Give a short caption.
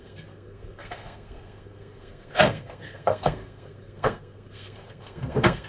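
Timber boards knocking and clattering as a long board is manoeuvred and fitted into place against a wooden wall frame: a string of sharp wooden knocks.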